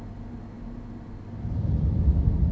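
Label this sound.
rumble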